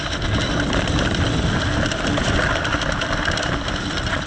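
Mountain bike riding fast over a rough trail: a continuous rumble and rattle, with frequent sharp knocks and clicks as the wheels hit stones and roots.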